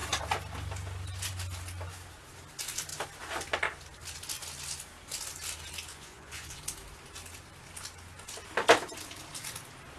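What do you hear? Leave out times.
A small cardboard mystery pin box and its packaging being opened and handled: scattered rustling, scraping and crinkling with a few sharper clicks.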